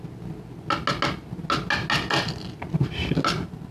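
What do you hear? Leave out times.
Small metal clicks and clinks of padlock parts and a hand tool being handled while gutting an American Lock 1105 padlock.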